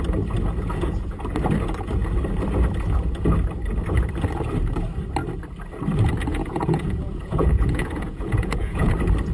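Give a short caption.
Steady low rumble of wind and choppy water around a small motorboat.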